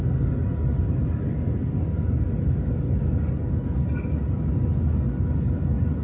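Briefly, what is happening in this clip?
Steady rumble of the Shanghai Maglev train heard inside the passenger cabin while it travels at speed.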